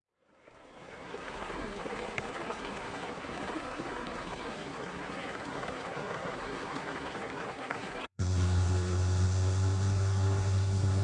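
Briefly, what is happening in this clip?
Fast-flowing floodwater rushing.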